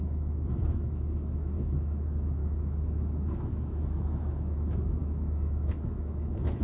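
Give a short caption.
Steady low rumble of a car driving, engine and tyre noise heard from inside the cabin.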